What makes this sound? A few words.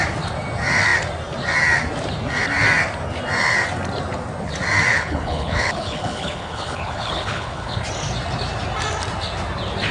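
crow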